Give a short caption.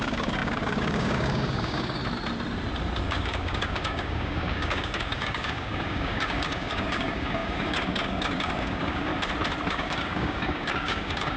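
Class 40 diesel locomotive with English Electric 16-cylinder engine running under power as it approaches.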